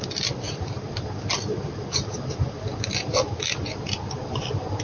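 Several faint, scattered snips of small scissors cutting the blinds out of a die-cut paper window piece.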